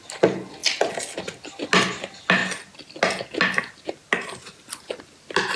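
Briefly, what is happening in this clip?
Close-up chewing of crisp peppers: irregular wet crunches and crackles as each bite is broken down.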